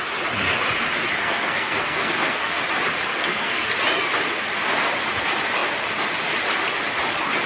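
Steady rushing background noise, even throughout, with no clear single event.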